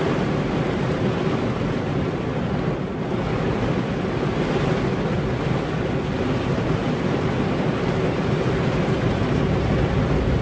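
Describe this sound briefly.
Steady rain falling on a car's windscreen and body, heard from inside the car as an even hiss with a steady hum underneath.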